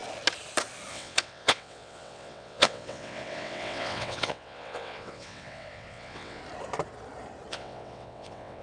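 Skateboard wheels rolling on smooth concrete, broken by a series of sharp clacks of the board's tail and deck hitting the ground, about eight in all, the loudest about two and a half seconds in.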